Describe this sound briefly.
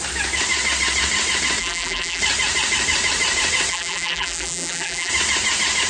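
Electric airless paint sprayer running under load, its pump motor going with a fast, even mechanical rhythm and the spray tip hissing as paint goes onto a wall. The sound dips briefly a few times.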